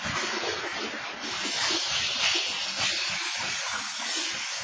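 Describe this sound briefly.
Freight train coal hopper cars rolling past.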